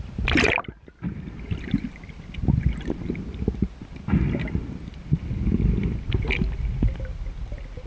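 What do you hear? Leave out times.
Underwater sound picked up by a diver's submerged camera: muffled sloshing and gurgling water with irregular knocks and clicks from movement, and a few louder rushes.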